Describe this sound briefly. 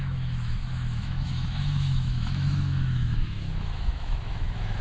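KTM 890 Duke R parallel-twin engine accelerating and shifting through the gears, the pitch stepping up and dropping back with each shift.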